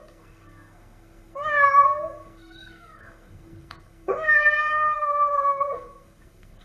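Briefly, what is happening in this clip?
Domestic cat meowing repeatedly, about six drawn-out meows with gaps between them.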